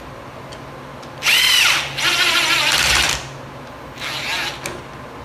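Cordless impact driver driving a handlebar clamp screw in short bursts. There is a loud whine that rises and falls about a second in, then a longer noisy run of about a second as the screw is driven, and a brief fainter burst near the end.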